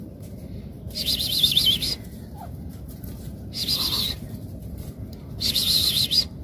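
A songbird singing three short warbling phrases, each about a second long or less, over a low steady background noise.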